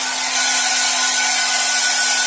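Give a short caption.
Handheld hair dryer running steadily, blowing air onto hair, its motor giving a steady whine under the rush of air.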